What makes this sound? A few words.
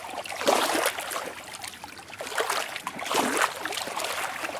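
water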